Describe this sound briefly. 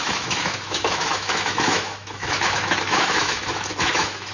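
A parcel of replacement stove and oven control knobs being unpacked by hand: packaging crackling and rustling, with many small clicks and clinks as the hard knobs are handled.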